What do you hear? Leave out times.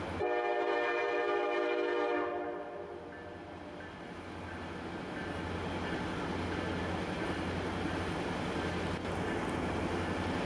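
Norfolk Southern freight train's diesel locomotives running steadily as they work uphill toward the listener.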